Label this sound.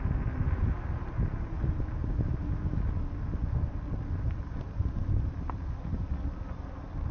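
bicycle ride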